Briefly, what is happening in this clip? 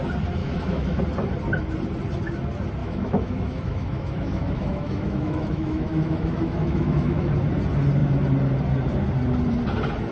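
Electric passenger train running at speed, heard from inside the carriage: a steady rumble of wheels on the rails, under a motor hum that shifts in pitch.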